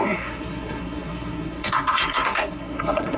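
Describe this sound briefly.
Metal-on-metal clicks and knocks as a SumoSpring's steel top plate is pushed up and worked into line with its mounting hole on a pickup's frame.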